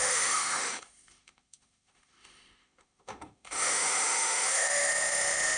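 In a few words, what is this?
power drill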